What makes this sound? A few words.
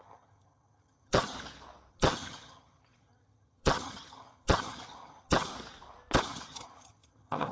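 revolver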